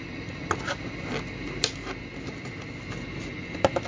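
Scissors and cardboard packaging being handled: a few scattered sharp clicks and snips, the loudest near the end.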